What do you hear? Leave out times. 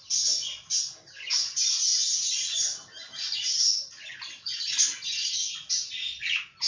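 Several budgerigars chattering and warbling without pause, a fast stream of high chirps and squawks.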